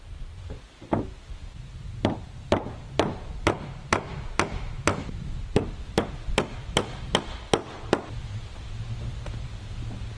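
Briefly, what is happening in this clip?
Hammer striking wood: a few scattered blows.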